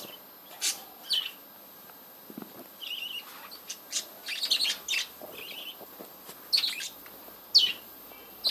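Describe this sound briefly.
Budgerigars chirping: many short, sharp calls in quick, irregular succession.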